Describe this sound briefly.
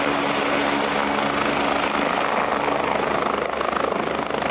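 Agusta A109 twin-turbine helicopter running with a steady rotor beat and a high turbine whine.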